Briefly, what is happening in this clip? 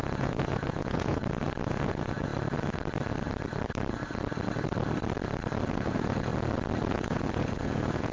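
Yamaha R15's single-cylinder engine running steadily at highway speed, with wind rushing over the bike-mounted camera's microphone.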